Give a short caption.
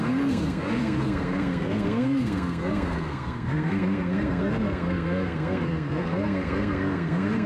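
Ski-Doo 850 E-TEC Turbo R two-stroke snowmobile engine revving up and down over and over as the throttle is worked.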